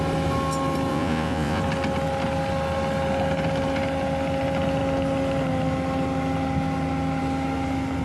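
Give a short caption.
Bobcat T770 skid steer's Kubota V3800 four-cylinder turbo diesel running steadily, with a steady whine over the engine note.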